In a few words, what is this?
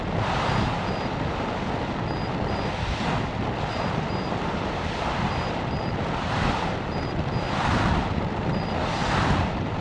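wind noise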